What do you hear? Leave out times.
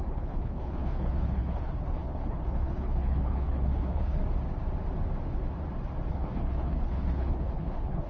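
Bus on the move: a steady low engine rumble with road noise.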